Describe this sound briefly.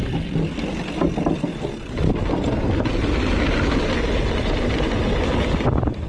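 Wind rushing over an action camera's microphone while a mountain bike rolls fast down wooden boardwalk slats, with a steady rumble from the tyres and a few sharp knocks from bumps. The bike is coasting with no chain on.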